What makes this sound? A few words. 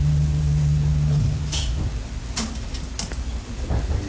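chinchilla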